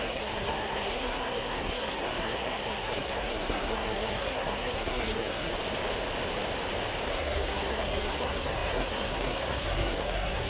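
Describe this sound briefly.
Steady rushing of flowing water, like a nearby stream.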